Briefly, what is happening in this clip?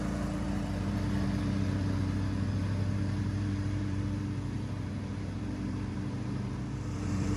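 Ferris commercial mower's engine running steadily under mowing load.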